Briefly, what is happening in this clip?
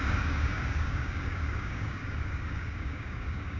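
Honda CBR919RR Fireblade's inline-four engine running hard at track speed, mixed with heavy wind rush on the microphone.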